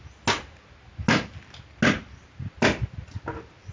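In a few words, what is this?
laundry paddle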